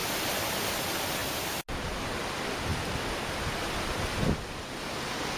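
Steady rush of a fast-flowing mountain creek, an even hiss of water, broken by a sudden brief dropout about one and a half seconds in.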